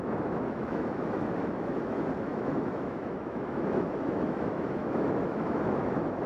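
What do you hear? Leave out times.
Steady rush of wind over the camera microphone from the airflow of a fast, low speedflying descent.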